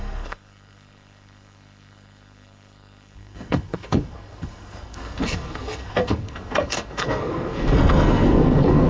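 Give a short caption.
Several sharp knocks and clunks at the side of a coach.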